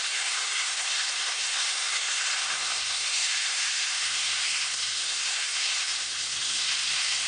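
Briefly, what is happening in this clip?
Noodles and meat sizzling on an electric hot plate while being stirred and lifted with chopsticks.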